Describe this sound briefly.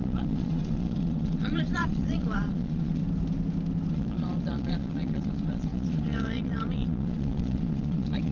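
Steady low drone of engine and road noise inside a moving vehicle's cabin at highway speed, with brief snatches of quiet talk now and then.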